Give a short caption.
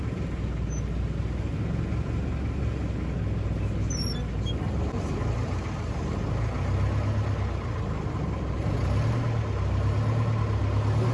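An engine running steadily under a dense wash of noise.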